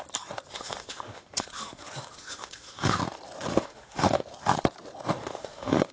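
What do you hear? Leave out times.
Freezer frost being bitten and chewed close to the microphone: crisp, dense crunching.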